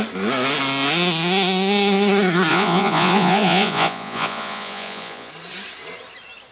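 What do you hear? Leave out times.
Junior motocross bikes racing past on a dirt track, their small engines revving up and down through the gears. A bike holds one steady high note as it passes close.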